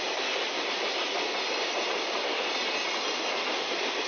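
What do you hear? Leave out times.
Container freight wagons rolling past at speed, their wheels clattering steadily over the rail joints.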